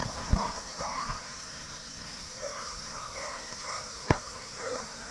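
Several dogs barking at a distance, short barks and yaps scattered through, with a few sharp knocks, the loudest just before four and a half seconds in.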